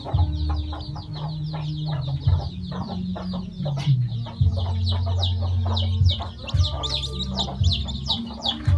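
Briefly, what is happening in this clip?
Newly hatched chick peeping.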